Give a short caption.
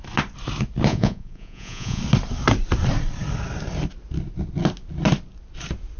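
A knife slicing packing tape on a cardboard box.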